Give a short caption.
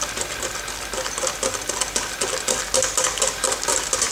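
Wire whisk beating against a ceramic bowl, whisking egg yolks as milk is poured in.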